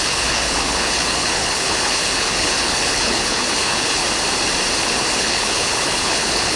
Fontanna Wielka w Park Ogrod Saski, Warszawa